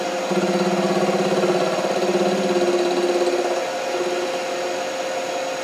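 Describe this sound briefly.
CNC milling machine running: a steady motor whine made of several tones.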